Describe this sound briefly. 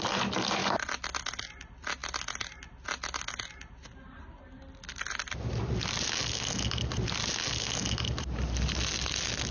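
Slime being pressed and worked by hand in a string of short clips: the crackling crunch of foam beads in slime under a pressing hand, and squishing of sticky slime and clay, in bursts with quieter pauses between.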